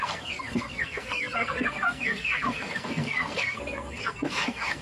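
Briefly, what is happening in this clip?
A flock of white broiler chickens peeping and clucking nonstop, many short falling chirps overlapping, with a few sharp clicks scattered through.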